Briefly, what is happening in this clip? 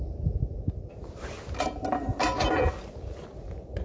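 Hard objects clattering and clinking.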